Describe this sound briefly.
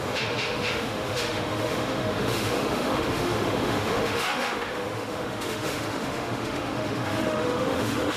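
A metal-forming press running with a steady hum, with frequent metallic clicks and knocks as a sheet-steel motorcycle fuel-tank half is worked against its ram.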